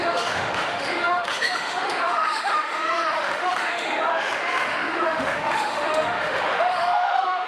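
Basketball dribbled on a hardwood gym floor during live play, a quick series of sharp bounces, under shouting and talking from players and crowd in the gym.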